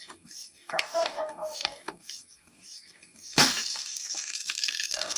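Water rocket made from a plastic bottle launching off its PVC launcher with a sudden loud whoosh about three and a half seconds in, followed by a couple of seconds of hissing water spray. Before the launch, faint strokes of the bicycle floor pump pressurising it.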